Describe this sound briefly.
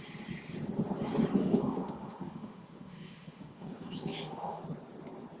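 Small songbirds calling in short high chirps and quick down-slurred notes, scattered through.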